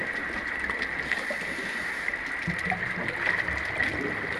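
Steady underwater ambience: a noisy watery bed with a faint high steady whine and scattered small clicks and gurgles.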